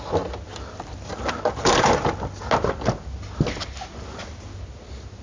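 Engine splash shield being pushed up into place under the car. There is a clatter of knocks and rattles about one and a half seconds in, then scattered light clicks as its fasteners are fitted by hand.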